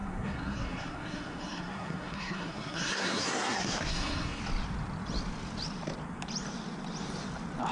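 LC Racing EMB-T electric RC truggy: its motor whines up and its tyres rush as it speeds by about two and a half seconds in, over a steady low wind rumble on the microphone. A single sharp knock comes about two-thirds of the way through.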